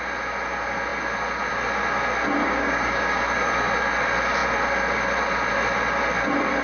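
Onboard Proto-Sound 3.0 sound system of an MTH One Gauge Union Pacific Big Boy model playing steam locomotive standing sounds during its extended startup. A steady background slowly grows louder, with a short, louder low sound near the start and again about four seconds later.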